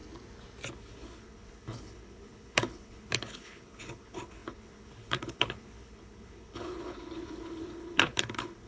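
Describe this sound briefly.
Plastic Simple Dimple fidget spinner: scattered sharp clicks and taps as fingers press its silicone dimples and handle it.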